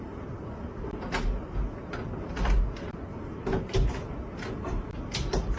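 Wooden cabinet door and its round knob rattling and knocking irregularly, about a dozen times, as a cat paws and tugs at the knob trying to open the door.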